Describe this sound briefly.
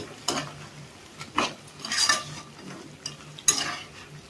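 A metal slotted spoon scraping and clinking against a cooking pan as chicken curry is stirred, in about a dozen short, irregular strokes.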